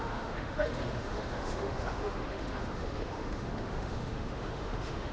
In der Einkaufspassage. Klänge von Menschen die auf dem Steinboden gehen. Vorbeigehen an verschiedenen Ladenlokalen. Der Hallraum der hochreflektiven Stein und Glass Architektur.
Inside the shopping gallery. people walking on the stone floor, passing by several open stores. the reverb of the high reflecting glass and steel roof.
Projekt - Stadtklang//: Hörorte - topographic field recordings and social ambiences
Essen, Germany, May 2011